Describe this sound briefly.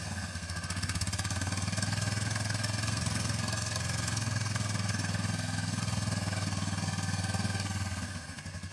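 Small ATV (quad bike) engine running at idle.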